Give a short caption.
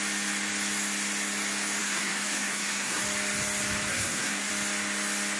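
Takara Europa high-pressure washer running steadily under load, its motor and pump humming over the hiss of the water jet blasting algae off a concrete path.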